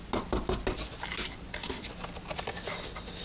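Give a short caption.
Small plastic spoon scraping and clicking in a clear plastic tub as white embossing powder is spooned over a stamped card.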